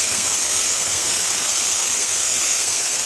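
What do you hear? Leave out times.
Small waterfall spilling between boulders into a shallow rocky pool: a steady, hissy splashing of falling water.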